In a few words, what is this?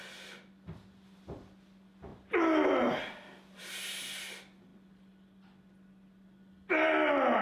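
grunting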